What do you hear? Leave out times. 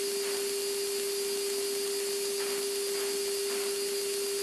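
A steady single-pitch electrical hum with a faint hiss on the airliner's cockpit radio and intercom audio feed, holding unchanged throughout.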